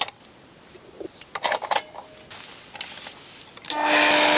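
Clicks and rattles as a Bell & Howell film projector is handled, then about three and a half seconds in its switch is flipped and the projector motor starts and runs steadily.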